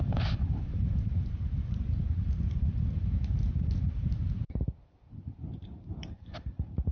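Wood campfire burning, with a steady low rumble and many small crackles and pops. About four and a half seconds in it cuts off, leaving only faint scattered clicks and rustles.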